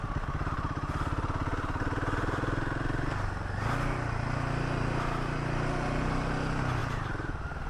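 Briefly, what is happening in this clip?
Royal Enfield Himalayan 450's single-cylinder engine running while the bike is ridden, its pitch rising and falling as the throttle is opened and closed.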